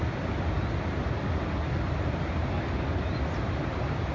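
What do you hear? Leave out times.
Steady, heavy roar and rumble of floodwater pouring through the open spillway gates of the Sardar Sarovar Dam into the river below.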